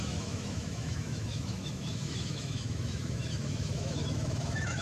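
Outdoor ambience: a steady low rumble with faint, scattered bird chirps, and one short chirp near the end.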